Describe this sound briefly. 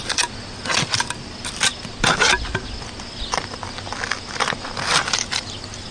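Steel hand trowel digging and scraping in dry, stony soil, with sharp clicks and scrapes as it strikes stones and glass.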